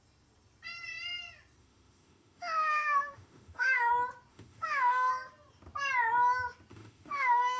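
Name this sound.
cat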